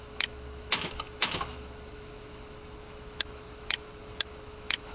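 Scattered sharp clicks from a computer mouse and keyboard being worked, about seven in all. The last four come at an even half-second pace. A faint steady hum sits underneath.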